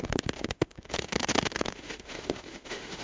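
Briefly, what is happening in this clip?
Tyvek wrap sheet crinkling and crackling as it is handled and wrapped around a piece of the blind, with many irregular sharp crackles and rustling.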